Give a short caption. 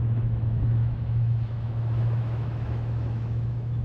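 Atlantic Ocean surf.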